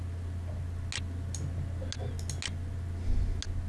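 Computer mouse buttons clicking, four separate short clicks spaced unevenly, as the pointer works a folder list's scroll bar. A steady low electrical hum runs underneath.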